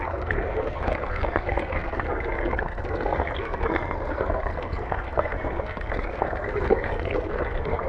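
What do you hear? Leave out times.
Underwater water ambience: a continuous, even wash of moving water with a steady low rumble beneath it.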